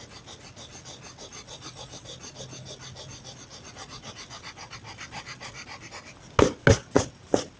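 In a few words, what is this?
eraser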